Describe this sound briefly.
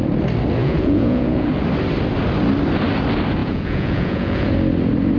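Motocross bike engine ridden hard on a dirt track, heard up close from on the bike, its revs rising and falling over and over as the throttle opens and closes.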